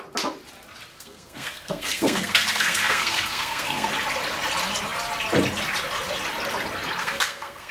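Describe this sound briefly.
A few knocks and clatters.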